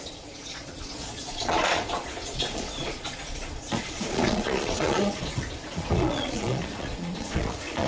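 Tap water running into a kitchen sink while raw fish are washed by hand in a basin, with several sharp knocks from handling, the loudest about one and a half seconds in.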